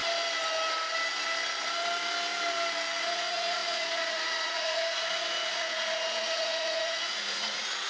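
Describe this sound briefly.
Handheld power tool running steadily under load as it cuts through the cured fibreglass-and-resin edge of a mold layup, a constant motor whine with a cutting rasp.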